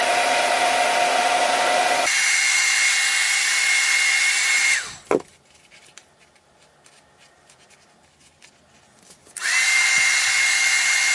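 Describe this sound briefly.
Hand-held hair dryer blowing steadily with a constant whine.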